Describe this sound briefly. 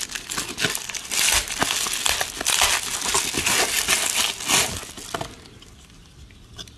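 Plastic bubble-wrap pouch crinkling and crackling as it is handled and a knife is unwrapped from it, with many sharp crackles.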